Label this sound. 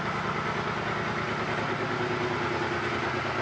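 motorcycle engine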